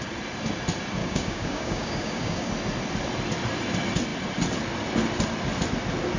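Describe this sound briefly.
ÖBB Nightjet sleeping and couchette coaches rolling slowly past along a platform: steady wheel-on-rail rumble with clicks as the wheels cross rail joints and faint high wheel squeals now and then.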